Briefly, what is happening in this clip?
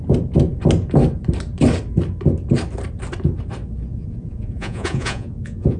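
Palette knife dabbing and pressing thick oil paint onto a stretched canvas.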